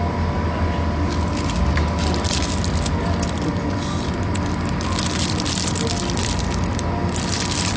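Crinkling and rustling of a jar's cellophane wrapping as it is handled, in several short spells, over a steady low hum.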